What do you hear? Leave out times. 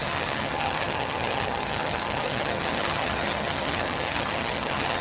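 Dodge Power Wagon's 360 cubic-inch V8 idling on wood gas from a gasifier, with a steady hiss over the engine note.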